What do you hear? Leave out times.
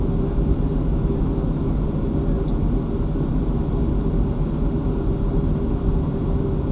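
Cabin noise of a Boeing 737-500 taxiing: its CFM56 engines hum steadily at idle over a low rumble from the rolling aircraft.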